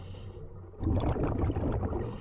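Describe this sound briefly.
Scuba diver breathing through a regulator underwater.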